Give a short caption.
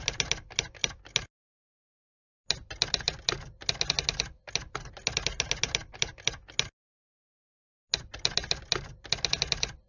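Typing on a keyboard.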